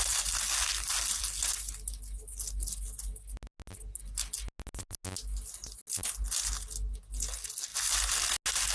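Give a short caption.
Plastic packaging crinkling and rustling as it is handled, in irregular bursts with short pauses.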